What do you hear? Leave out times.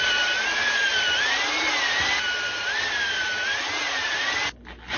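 Electric drill spinning a cylinder hone with straight stones in a Mercury 150 outboard cylinder bore, run in three long bursts with short trigger blips between. The whine wavers in pitch during the first burst and holds steadier in the later ones. The stones grind without the 'whoa, whoa, whoa' wobble, a sign that the bore is now a lot more straight and round.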